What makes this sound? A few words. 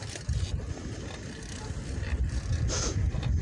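wind noise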